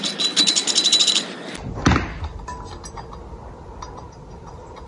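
Ratchet clicking rapidly as a Torx roller bolt on a snowmobile's secondary clutch is turned, then one loud sharp knock about two seconds in, followed by a few faint light ticks.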